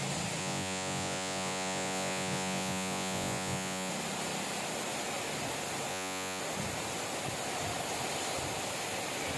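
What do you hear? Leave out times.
Heavy rain falling steadily, with water pouring off a roof edge in a continuous stream.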